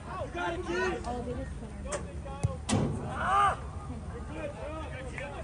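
A soccer ball struck hard once, a sharp thump about two seconds in, with players and spectators shouting across the field and one loud yell just after the kick.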